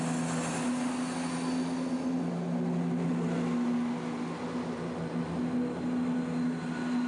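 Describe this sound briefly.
ScotRail Class 170 Turbostar diesel multiple unit pulling away along the platform.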